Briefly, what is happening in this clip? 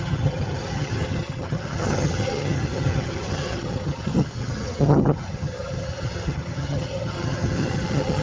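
Electric dirt bike being ridden over sand and dirt: its motor and drivetrain whine holds steady.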